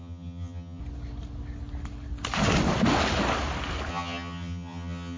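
A person jumping into a swimming pool about two seconds in: a sudden loud splash, then the water churning and sloshing as it fades over the next couple of seconds.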